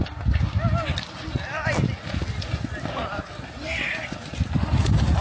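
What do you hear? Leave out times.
Several horses milling and jostling at close range, their hooves thudding on snow and mud. Men's voices call out at times, loudest in a couple of stretches.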